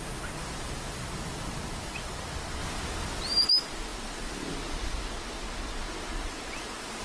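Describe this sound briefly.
Steady outdoor hiss with two short, high chirps.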